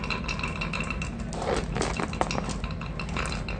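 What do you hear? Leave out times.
Dozens of marbles rolling down carved wooden zigzag and wave marble-run slopes, clacking against the wood and against each other in a dense, ringing clatter.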